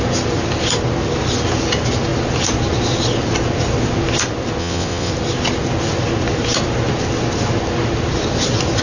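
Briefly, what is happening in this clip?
Paper game cards being laid one at a time onto a pile on a wooden table.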